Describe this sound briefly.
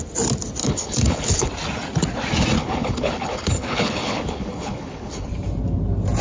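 Rustling of rhubarb leaves and stalks being handled among the plants.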